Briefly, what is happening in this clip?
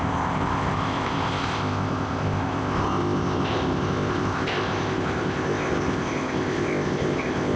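Steady road and traffic noise from a car driving on city streets.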